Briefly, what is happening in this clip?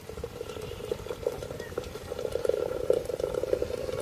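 Metal kettle heating over a small wood fire.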